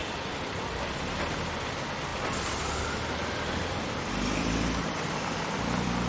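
Steady city street traffic noise. A short hiss comes about two and a half seconds in, and a low rumble swells twice in the second half.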